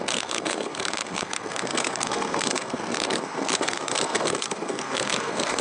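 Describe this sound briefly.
Riding noise picked up by a camera mounted on a moving bicycle: wind rushing over the microphone and tyre noise on the asphalt. Over it runs a constant fast rattling and clattering of the camera and bike frame over the road surface.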